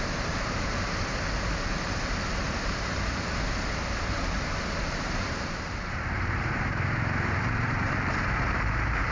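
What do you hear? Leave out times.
Bus terminal background of running vehicle engines and traffic.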